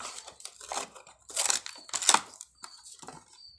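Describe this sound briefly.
Blister-pack toy packaging torn open by hand.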